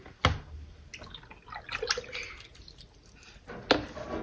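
Two sharp taps, about three and a half seconds apart, over faint room noise, with a brief faint pitched sound like a voice about two seconds in.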